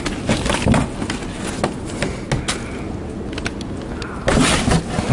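Bengal kitten thrashing at a plastic cereal bag inside a cardboard box: plastic crinkling with scattered knocks and scratches on the cardboard, and a louder burst of rustling about four and a half seconds in.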